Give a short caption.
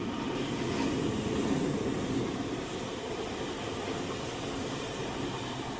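Odakyu 50000 series VSE Romancecar electric train passing without stopping.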